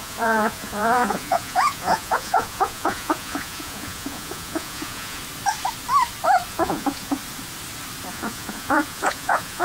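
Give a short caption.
A litter of young puppies whimpering and squeaking: many short, high-pitched calls in quick runs, some rising and falling in pitch.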